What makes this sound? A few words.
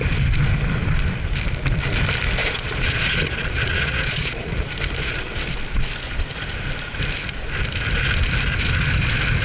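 ski bike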